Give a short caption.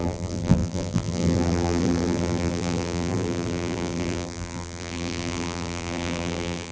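Sapphire Scientific 870 truckmount carpet-cleaning system running through a floor wand: a steady vacuum rush with the hiss of hot-water spray.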